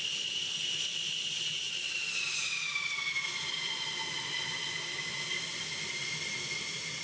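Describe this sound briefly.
F-15E Strike Eagle's twin jet engines running with a steady high turbine whine.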